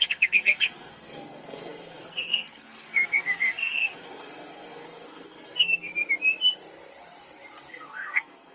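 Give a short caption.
Brown-chested jungle flycatcher singing.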